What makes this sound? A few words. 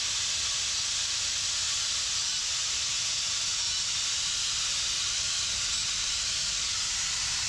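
air blow gun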